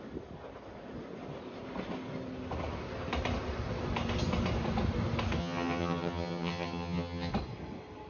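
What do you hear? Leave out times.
JR 115 series electric local train passing close by, its wheels clacking over the rail joints.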